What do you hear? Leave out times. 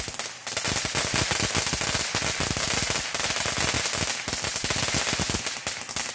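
Feliz Fountain ground firework spraying with a quiet hiss.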